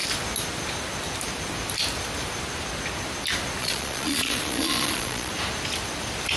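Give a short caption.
Eating by hand.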